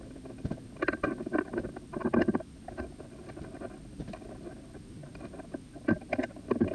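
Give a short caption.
Irregular clicks, taps and rustling of hands and tools working on electrical wiring and a light fixture overhead, with a few low thumps.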